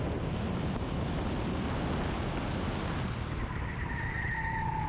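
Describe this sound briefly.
Go-kart engine running at high revs, a steady whine under a loud rush of wind over the onboard camera's microphone.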